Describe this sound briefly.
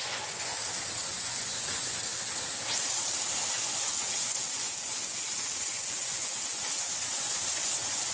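Hailstorm with heavy rain: a dense, steady hiss of hailstones and rain pelting the paving and foliage.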